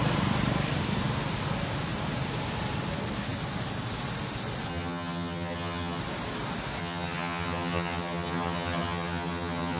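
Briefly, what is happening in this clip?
Steady outdoor rushing noise, like wind on the microphone, with a constant high-pitched hiss over it; no distinct events.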